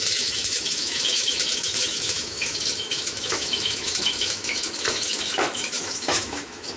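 Mustard oil pouring in a thin, steady trickle from a plastic bottle into an aluminium pressure cooker, with a few light clicks in the second half.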